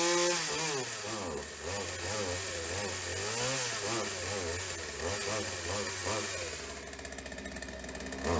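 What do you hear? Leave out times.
Snapper S1838 chainsaw's Poulan-built 42cc two-stroke engine running: a steady idle.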